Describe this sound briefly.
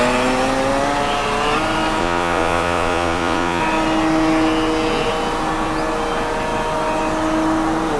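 Electric motor and propeller of a Multiplex Mentor model plane whining in flight.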